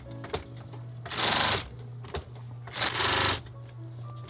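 Industrial roller-foot sewing machine stitching a leather boot upper with its mesh lining: two short runs of fast stitching, about a second in and about three seconds in, with a steady low hum between them.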